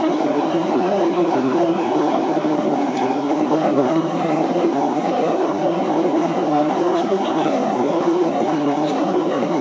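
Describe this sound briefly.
Steady cabin noise of a Boeing 767-300 airliner in flight, heard inside the cabin: the drone of the engines and the rush of air over the fuselage, with a constant low hum.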